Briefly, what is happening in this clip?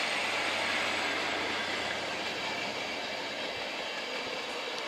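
Virgin Trains East Coast intercity passenger train running past on the main line.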